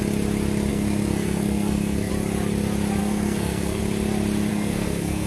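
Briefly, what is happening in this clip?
Fire pump engine running steadily under load, powering the hoses, with an even pulsing throb low down.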